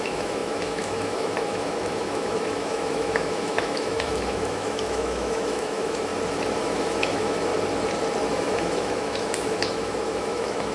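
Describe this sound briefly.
Chicken pakoda pieces deep-frying in hot oil in an aluminium kadai: a steady bubbling sizzle with scattered small pops, over a faint steady hum. A utensil knocks against the pan just after it begins.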